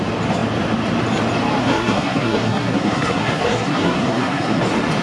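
Passenger coaches of an express train rolling slowly past: a steady rumble of wheels on rail with scattered clicks as the wheels cross the rail joints.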